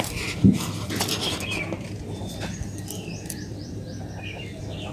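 Birds chirping in the background, a run of short high chirps, with scattered faint clicks and a low soft thump just under a second in.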